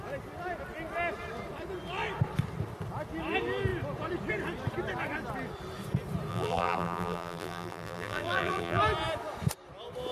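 Football players and spectators shouting on an open pitch, with the sharp thud of a football being kicked a few times: twice in quick succession about two and a half seconds in, once around six seconds, and once near the end.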